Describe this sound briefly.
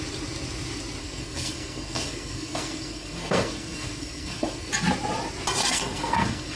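Hands working thin msemen dough on a granite countertop, with about six short, sharp knocks and clinks of kitchenware.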